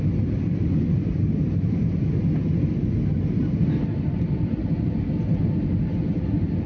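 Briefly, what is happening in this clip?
Steady cabin noise of an Airbus A320 in flight, a low engine and airflow rumble heard from a window seat over the wing.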